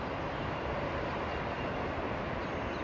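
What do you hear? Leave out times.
Steady outdoor rumble and hiss of distant traffic and wind.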